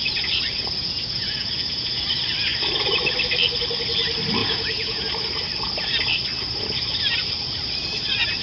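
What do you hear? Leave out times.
Bush ambience: a steady high-pitched insect drone with birds chirping and calling throughout.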